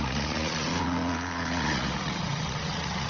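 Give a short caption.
Several four-cylinder demolition derby cars running hard, their engines revving up and falling back again and again as they shove against one another, with tyres spinning in the dirt.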